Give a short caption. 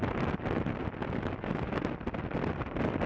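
Riding Honda Africa Twin CRF1000L at road speed, with heavy wind rush buffeting the microphone over its parallel-twin engine and the surrounding traffic.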